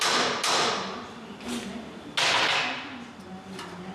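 Hammer taps nudging a welded steel-tube landing gear box sideways to center it on the axle tube: four sharp strikes with a short metallic ring, the one about two and a half seconds in the loudest.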